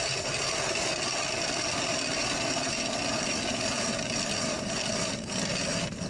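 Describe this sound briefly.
Hand ice auger (Tonar Tornado-M2, 130 mm) cutting into river ice.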